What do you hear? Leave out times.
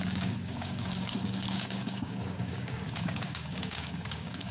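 Pot of milkfish simmering in vinegar broth.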